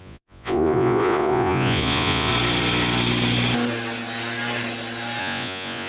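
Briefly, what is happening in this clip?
Table saw ripping pressure-treated wood pickets to width.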